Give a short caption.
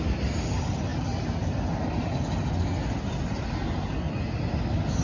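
Canadian Pacific double-stack container train rolling past close by: a steady rumble of the well cars' wheels on the rails.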